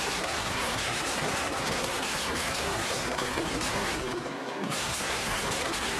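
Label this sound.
wind noise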